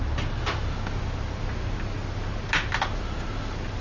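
A few light clicks and taps from hands handling the plastic body of a DJI Phantom 2 quadcopter, the loudest a sharp click a little under three seconds in.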